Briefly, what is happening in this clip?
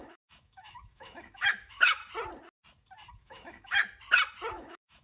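Small white Pomeranian barking in short bursts of three or four quick barks.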